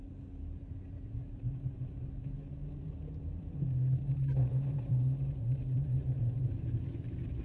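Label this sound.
vehicle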